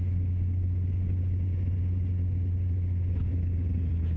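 Triumph three-cylinder motorcycle engine running at a steady, even note while cruising at low speed, with wind and road rush over it.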